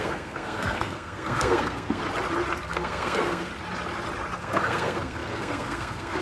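Liquid splashing and sloshing as a large batch of Pakola soda and milk drink is poured and mixed in a big vessel, over a steady noisy street background.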